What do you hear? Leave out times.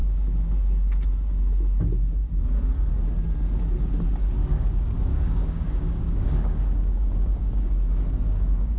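Steady low rumble of a 2003 Subaru Forester driving, picked up by a camera mounted on the outside of the car, so wind and road noise dominate.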